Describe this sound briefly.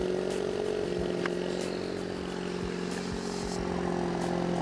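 Ford Focus ST's turbocharged 2.0-litre four-cylinder idling steadily through an exhaust with the muffler deleted and only the stock resonator left; fairly quiet, with a steady drone.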